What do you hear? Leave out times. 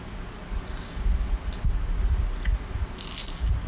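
Close-up chewing and crunching of crisp deep-fried grasshoppers, with sharp crackles as they are bitten.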